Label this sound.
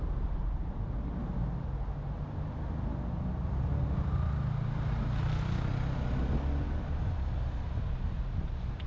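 turn signal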